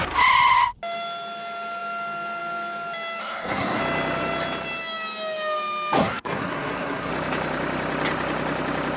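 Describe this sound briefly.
Small motor running steadily, its sound changing abruptly at several edits; in one stretch a whine that slides slightly lower in pitch.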